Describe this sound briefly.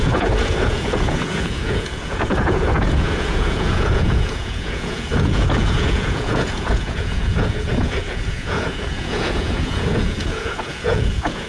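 Mountain bike riding fast down a dirt trail: tyres rolling over dirt and roots, with the bike rattling and clattering over bumps, and wind rushing over the microphone.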